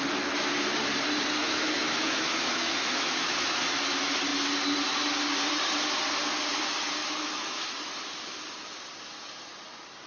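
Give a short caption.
Paris Metro steel-wheeled trains running through stations: steady rolling and wheel noise.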